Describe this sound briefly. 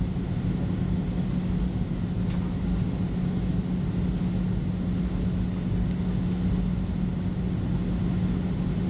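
Cabin noise inside a Boeing 737-700 on approach: the CFM56-7B turbofans' steady drone with a strong low hum and a faint high whine, over rushing airflow.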